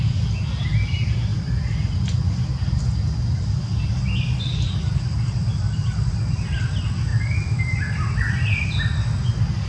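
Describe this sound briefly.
Small birds chirping on and off.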